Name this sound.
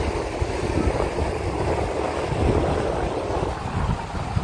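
ocean waves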